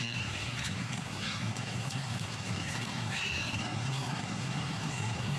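Baby long-tailed macaque giving a handful of short, high-pitched whimpering calls, the clearest about three seconds in, over a steady low background hum.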